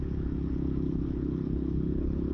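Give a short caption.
Hawk 250 dual-sport motorcycle's single-cylinder engine running under way, its pitch breaking and resetting with several gear shifts. The valve lash has just been adjusted; the owner finds it smoother but thinks it may still be slightly off.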